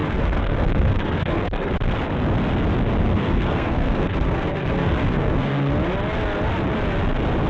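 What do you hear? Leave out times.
Snowmobile engine running under way along a trail, loud enough to overload the on-board microphone.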